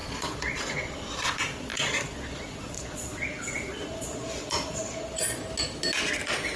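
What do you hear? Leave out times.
Metal spoon clinking and scraping against a glass bowl as it moves and breaks up cubes of set jelly, in irregular taps with a few sharper clinks.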